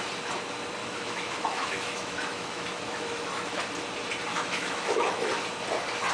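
Water running into an underwater treadmill tank as a steady rush, with a faint steady motor hum under it. A few short, sharper knocks or splashes come through, the loudest about five seconds in.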